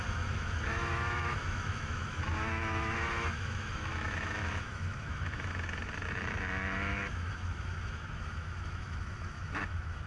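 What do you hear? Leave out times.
Dirt bike engine revving up and dropping off again and again as it is ridden.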